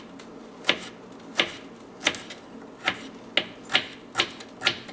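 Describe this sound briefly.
Paring knife slicing a parsnip into thin rounds on a wooden cutting board.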